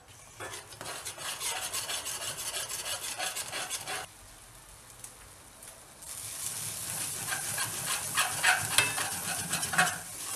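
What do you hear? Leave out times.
Thick masala paste sizzling in hot oil in a metal pan while a steel spoon stirs and scrapes it; the spices are being fried until the oil separates.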